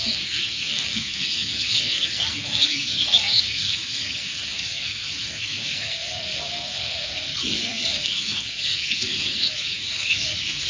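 Steady outdoor chorus of many small birds, a dense scatter of short chirps and tweets with no single call standing out.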